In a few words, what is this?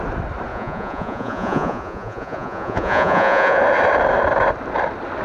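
waves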